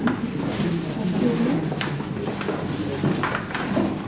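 Indistinct murmur of several people talking at once in a room, with a few short clicks and rustles of things being handled.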